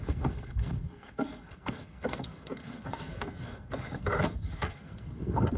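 Thread tap in a tap wrench being turned into an M12×1.5 threaded hole of a BMW E36's steel rear differential mount, chasing threads damaged in earlier fitting and removal: irregular metallic scraping and clicks.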